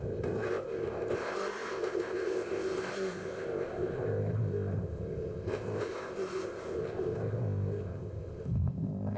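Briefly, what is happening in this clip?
A Volvo 740's four-cylinder engine, breathing through a side-exit exhaust, idles steadily.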